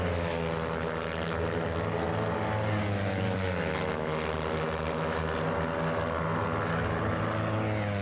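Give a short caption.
Several Kawasaki Ninja 300 racing motorcycles' parallel-twin engines running hard as the bikes race down the straight.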